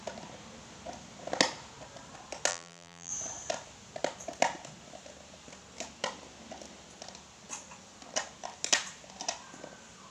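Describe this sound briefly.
Clear plastic packaging being handled by hand: irregular sharp clicks and crinkles, scattered unevenly throughout, some louder than others.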